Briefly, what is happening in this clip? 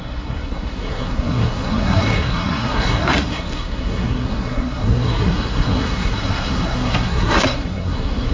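Ratchet straps and rolled tarps being handled and set down on a flatbed trailer deck: three sharp knocks and clanks.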